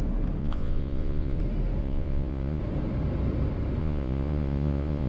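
Intercity coach bus engine and road noise heard inside the driver's cab as the bus rolls slowly: a steady low rumble, with one short click about half a second in.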